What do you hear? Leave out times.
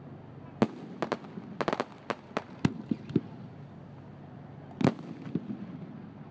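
Aerial fireworks display.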